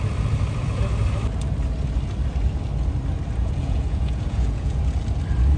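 Steady low rumble of vehicles moving along a road, growing louder near the end.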